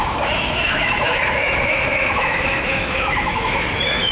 蓮華池藥用植物標本園, 魚池鄉五城村 - wetlands
birds sounds, wetlands, Frogs chirping
Zoom H2n MS+XY